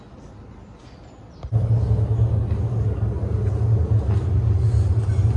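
A steady low rumble that comes in abruptly about one and a half seconds in and holds, with a few faint clicks before it.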